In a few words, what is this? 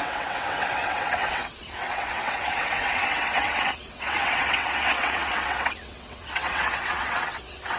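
rooster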